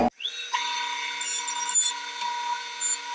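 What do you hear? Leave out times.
Jointer cutting the face of a thick walnut board on a light pass of about a sixteenth of an inch. There is a steady high whine from the running machine, with irregular bursts of hiss as the knives bite the wood, all faint.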